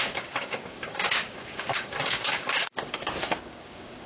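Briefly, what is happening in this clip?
Metal potato masher knocking against a glass mixing bowl as boiled potatoes are mashed by hand.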